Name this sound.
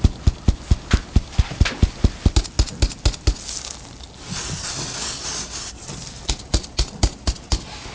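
flour sieve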